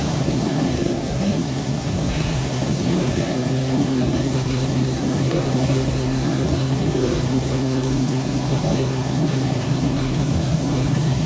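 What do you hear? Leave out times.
Maxis automatic carpet washing machine running: a steady mechanical hum with a constant low tone.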